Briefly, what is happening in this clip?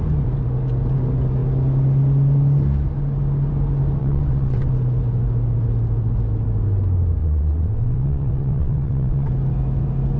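Modified Subaru WRX's turbocharged flat-four, fitted with an aftermarket catback exhaust, heard from inside the cabin while cruising: a steady engine drone that slowly rises in pitch as the car gathers speed, dips briefly and changes pitch at gear changes.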